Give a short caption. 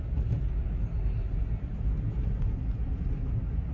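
Steady road and engine rumble inside a moving car's cabin.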